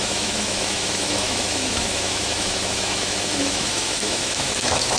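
Breaded, filled crepe rolls (Polish krokiety) shallow-frying in hot oil in a stainless steel pan: a steady sizzle, with a few light clicks near the end as metal tongs reach into the pan.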